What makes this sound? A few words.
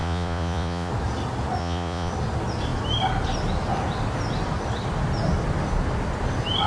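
birds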